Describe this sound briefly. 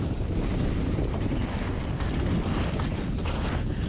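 Wind buffeting an action camera's microphone during a downhill mountain-bike run at speed, over a continuous rumble and clatter of the bike's tyres, chain and frame on a rough trail, with many short knocks from impacts.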